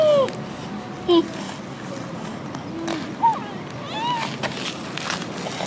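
A young child's short high-pitched vocal sounds without words: a half-second rising-and-falling call at the start, then a few shorter ones spread through the rest.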